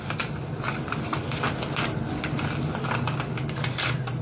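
A sheet of paper being handled and creased into a paper-airplane fold, giving light, irregular crackles and taps, over a faint steady low hum.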